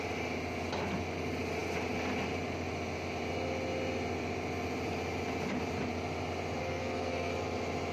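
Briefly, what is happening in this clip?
Doosan DX140AF excavator running steadily while its hydraulics raise the boom and grapple.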